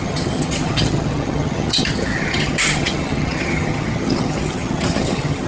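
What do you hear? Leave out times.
Close-miked eating by hand: chewing and wet mouth sounds, with fingers mixing rice on a steel plate. A string of short, sharp, wet clicks runs through it.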